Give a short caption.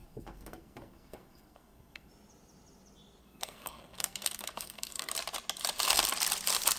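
Baking parchment crinkling as it is crumpled and pressed into a glass casserole dish.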